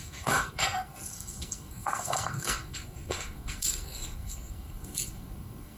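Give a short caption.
Metal spoon clinking and scraping as thick apple jam is scooped from a small tub and pushed off onto raw chicken wings in a plastic container.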